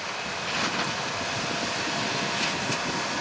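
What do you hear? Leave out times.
Fendt Ideal 9T combine harvester running steadily, with a Fendt 720 Vario tractor and trailer alongside and wind buffeting the microphone.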